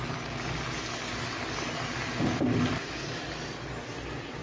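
Alugbati greens, carrots and shrimps sizzling steadily in a nonstick wok, with one brief clink of a glass pot lid about two and a half seconds in.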